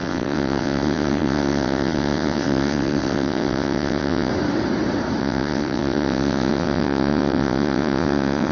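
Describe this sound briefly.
Handheld propane weed-burner torch burning steadily, a continuous even rushing noise with no break.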